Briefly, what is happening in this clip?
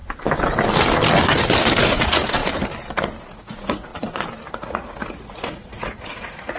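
Trek Slash full-suspension mountain bike rolling past over a rocky gravel trail.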